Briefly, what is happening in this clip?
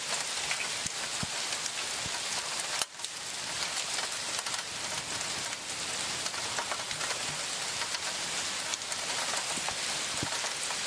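Heavy rain pouring steadily onto roofs and a wet street, with scattered sharp ticks of drops striking close by.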